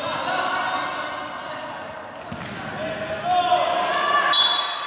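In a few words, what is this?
crowd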